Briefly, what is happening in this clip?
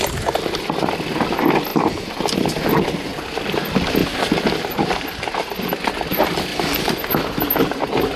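Full-suspension mountain bike riding down a rocky dirt singletrack: irregular rattles and knocks from the bike's chain, frame and suspension as it rolls over stones and roots, over a steady rumble of tyres on dirt.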